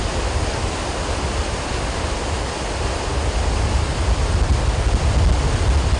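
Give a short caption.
River in spate rushing and churning over flood debris: a steady, loud wash of water noise.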